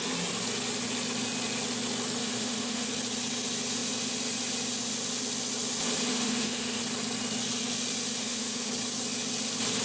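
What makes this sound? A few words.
belt grinder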